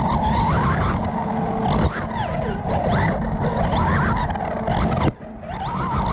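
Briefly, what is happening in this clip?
Onboard sound of a 1:8 scale electric R/C buggy's Hobbywing 3600kv brushless motor and drivetrain, whining up and down in pitch over and over as the throttle is worked, over steady rumble from the tyres on dirt. A few sharp knocks break in along the way.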